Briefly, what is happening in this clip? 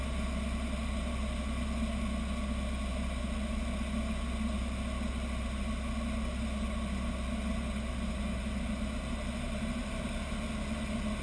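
Robin DR400 light aircraft's piston engine and propeller running steadily in cruise, heard from inside the cockpit.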